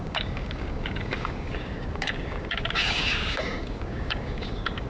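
Scattered clicks and rattles of a Bog DeathGrip tripod leg being handled, with a short scrape about three seconds in.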